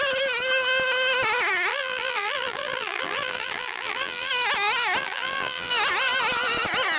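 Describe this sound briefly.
String trimmer running while cutting grass and debris along the edge of paving, its pitch wavering up and down constantly as the line meets the growth.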